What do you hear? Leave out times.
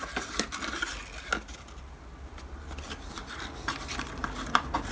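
Paper and cardstock being handled: rustling, flaps folding open and small pop-up cards being pulled out, with scattered sharp clicks and snaps.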